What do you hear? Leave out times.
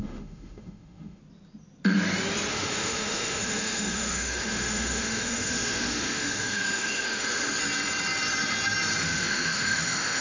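Knocks and clatter of handling.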